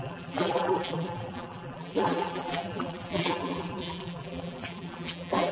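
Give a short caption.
Tennis ball being struck and bouncing on a hard court.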